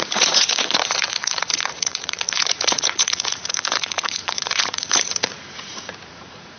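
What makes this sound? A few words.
screws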